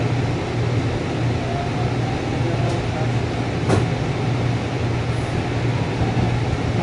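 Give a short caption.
Interior of a moving Breda P2550 light-rail car as it pulls away from a station.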